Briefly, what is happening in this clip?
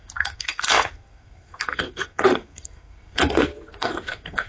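Small plastic toy pieces clicking and clattering as they are handled and set down on a plastic playset, in irregular taps with short gaps between them.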